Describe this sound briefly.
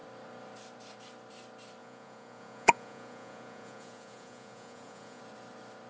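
A steady hum made of a few fixed tones.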